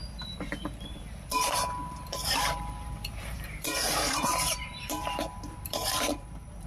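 Metal spatula scraping and knocking against a metal cooking pan while stirring ground spice into thick, sticky star fruit pickle in jaggery syrup. There are about seven irregular strokes, several with a short metallic ring.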